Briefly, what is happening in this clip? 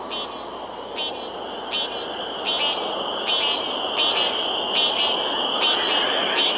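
An evening chorus of frogs: a steady high-pitched chorus.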